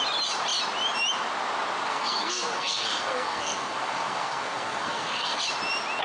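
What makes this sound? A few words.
bird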